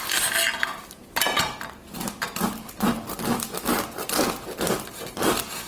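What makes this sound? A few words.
frying food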